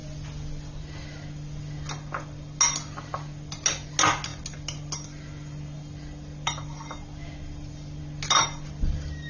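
Metal fork clinking against a bowl as a dough ball is rolled in beaten egg white and lifted out: a run of sharp clinks from about three to five seconds in, one more near seven seconds and a last few near eight and a half.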